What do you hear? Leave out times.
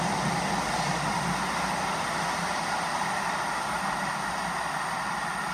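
Tyne and Wear Metrocars, an electric train, running away from an underground platform into the tunnel, its steady running noise slowly fading.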